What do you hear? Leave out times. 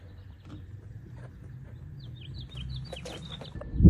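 Small birds chirping repeatedly.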